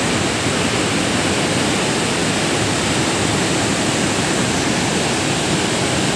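Fast mountain river rushing over boulders in white-water rapids: a steady, unbroken rush of water.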